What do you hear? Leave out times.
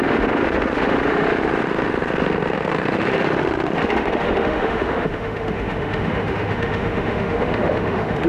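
Old open touring cars driving in a line, their engines chugging and rattling.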